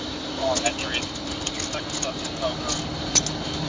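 Metal handcuffs clinking and jingling as they are ratcheted closed on a person's wrists: a scattered run of short, sharp metallic clicks.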